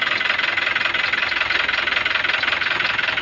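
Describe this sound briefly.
Isuzu 4BD1 four-cylinder diesel engine idling steadily with a fast, even diesel clatter. The owner checks it for blow-by at the oil filler and judges it a good engine, now warmed up.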